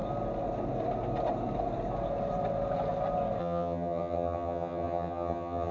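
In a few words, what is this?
tractor engine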